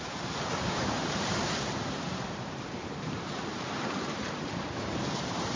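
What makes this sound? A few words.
ocean waves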